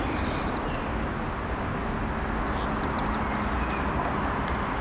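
Steady outdoor street ambience: an even low rumble, with a few short high chirps about a third of a second in and again about three seconds in.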